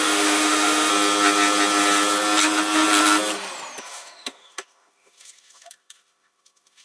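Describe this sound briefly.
Pégas 21-inch scroll saw running and cutting through a wooden tree slice.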